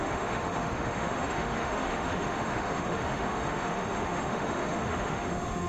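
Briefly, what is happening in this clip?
RC flying wing's motor and propeller heard from the onboard camera: a steady whine over a loud rush of air.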